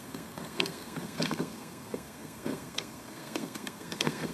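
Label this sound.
wiring connector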